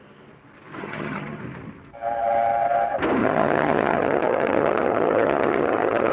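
A steam locomotive's whistle sounds for about a second, then the train rushes past at speed, a loud steady noise of wheels and steam as its coaches go by. Just before the whistle there is a short rumble.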